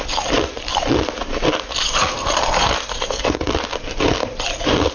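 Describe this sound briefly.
A person biting and chewing chunks of white crushed ice: a dense, irregular run of sharp, loud crunches.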